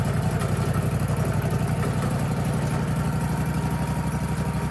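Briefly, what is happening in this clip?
Engine of a Wood-Mizer LT40 hydraulic portable band sawmill running steadily.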